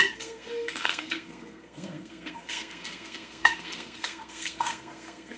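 A metal spoon scraping and clinking against a frying pan as food is scooped from it, with a few sharp clinks among quieter scrapes.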